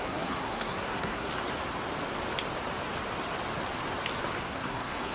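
Steady rain falling: an even hiss with a few sharper single drop ticks scattered through it.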